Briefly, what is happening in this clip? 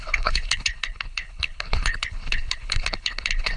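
Mountain bike rattling over rough, grassy singletrack on a fast descent: a dense, constant run of clicks and clatters from the bike's chain and parts jolting over the bumps, with a steady low rumble underneath.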